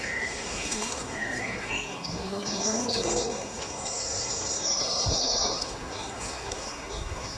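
Woodland birds chirping, with short high calls throughout and a fast trill of repeated notes a little past halfway. A single soft thump comes near the same moment.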